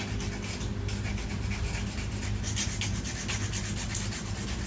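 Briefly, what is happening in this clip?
A nail file scraping over a cockatoo's toenail, faint and in stretches of repeated strokes with a few short pauses, as the overgrown nail is filed down by hand.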